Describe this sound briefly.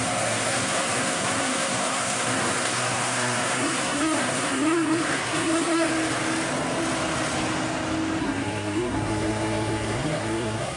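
Heavily loaded tandem-axle diesel trucks climbing a steep bend, their engines labouring under the weight at steady revs.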